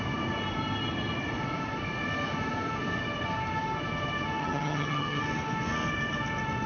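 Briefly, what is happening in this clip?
Two-tone siren of a Paris police MAN tow truck, alternating steadily between a high and a low note over traffic noise.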